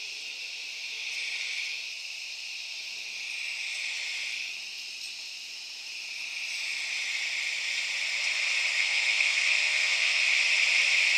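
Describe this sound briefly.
High, hissing, insect-like texture of processed forest sound from an electroactive-polymer sound installation.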